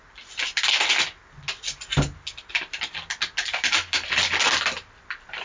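Foil card pack and clear plastic bag crinkling and rustling in clusters of sharp crackles as the pack is opened, with one sharp thump about two seconds in.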